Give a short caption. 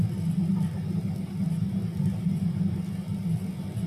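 Steady low rumble of background noise with no speech, flickering slightly in level throughout.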